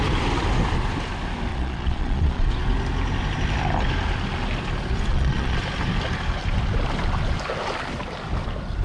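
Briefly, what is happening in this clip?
Pickup truck's engine running under load as it hauls a boat on its trailer up out of the shallows.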